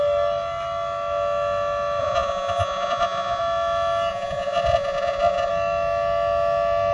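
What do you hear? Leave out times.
Town siren sounding one long, loud wail.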